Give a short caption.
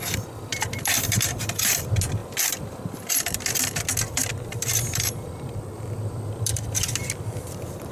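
Ramrod clinking and scraping in the barrel of a Model 1842 rifle musket as the charge is rammed down the muzzle.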